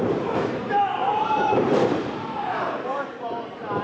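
Wrestling crowd shouting and yelling, with one sharp thud about halfway through as wrestlers hit the ring canvas.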